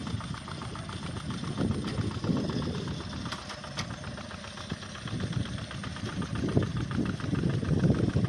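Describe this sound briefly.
Two-wheel walk-behind hand tractor's single-cylinder diesel engine chugging steadily as it tills a wet rice paddy, its low rumble swelling louder and easing off several times.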